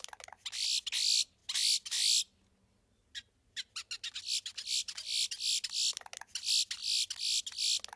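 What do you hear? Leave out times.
Boat-tailed grackles calling during their courtship display.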